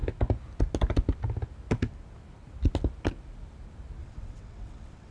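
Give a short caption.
Typing on a computer keyboard.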